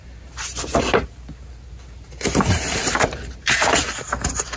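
Paper pages of a printed instruction manual being flipped, rustling in a few short bursts.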